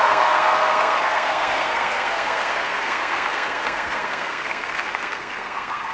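Studio audience applauding, the clapping slowly dying away.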